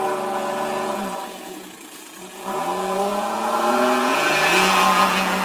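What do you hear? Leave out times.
Heavy log truck's diesel engine labouring under load.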